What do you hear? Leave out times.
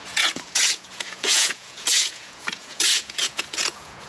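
Bricklaying trowels scraping through mortar and tapping London bricks down into their bed: many short, irregular scrapes mixed with sharp taps.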